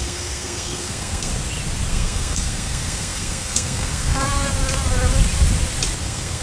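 A flying insect buzzes past for about a second, some four seconds in. Under it is a low, uneven rumble like wind on the microphone, with a few faint high ticks.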